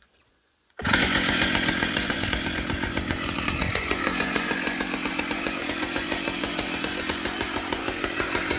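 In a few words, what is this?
chainsaw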